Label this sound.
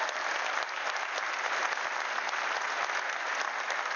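applause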